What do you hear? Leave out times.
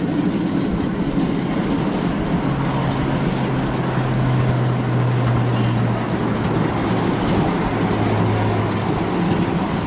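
Ride-on miniature railway train running along its track with riders aboard: a steady rumble of wheels on rail with a low hum that shifts in pitch.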